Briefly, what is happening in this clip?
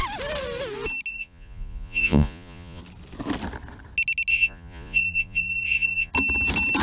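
A 6S FPV quadcopter stuck upside down in a tree: its brushless motors whir up in short bursts with rising and wavering pitch, the propellers beating against the leaves, as turtle mode is tried to flip it free. Between the bursts the drone's beeper sounds high beeps in short repeated pulses, the arm/disarm signal.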